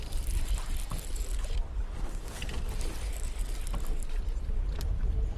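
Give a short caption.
Strong wind buffeting the microphone, a steady low rumble with gusty hiss on top.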